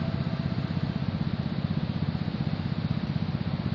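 A small engine running steadily, a low, even, rapid pulse.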